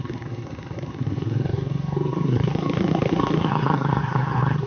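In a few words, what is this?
motorcycle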